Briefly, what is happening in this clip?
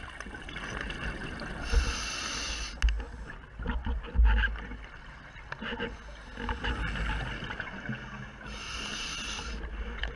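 Scuba regulator breathing heard underwater.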